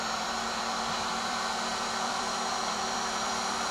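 Electric heat gun running steadily, its fan blowing hot air with a steady hum and a faint high whine, shrinking heat-shrink tubing over a small radio receiver board.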